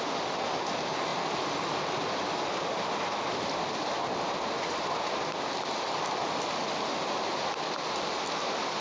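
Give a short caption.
Heavy tropical-cyclone rain pouring steadily, an even dense hiss with scattered sharp ticks of drops striking nearby surfaces.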